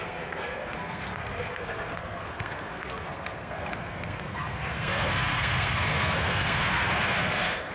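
Jet engines of a Boeing C-17 Globemaster III, four turbofans, rising to a loud rushing roar over the last three seconds, loudest near the end and then cutting off abruptly. Crowd chatter runs underneath.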